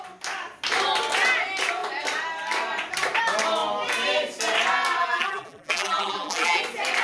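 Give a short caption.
A group of people singing together while clapping their hands along.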